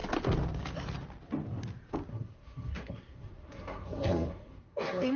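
A door banging and knocking in a small room: one loud bang at the start, then irregular knocks and bumps. Near the end a louder voice-like sound comes in.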